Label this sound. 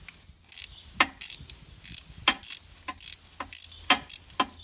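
ratchet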